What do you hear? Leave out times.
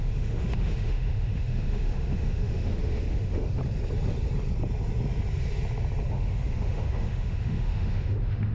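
Gravel bike descending a gravel trail: steady wind noise buffeting the microphone, over the constant crunch and rattle of 40 mm Maxxis tyres rolling on loose gravel.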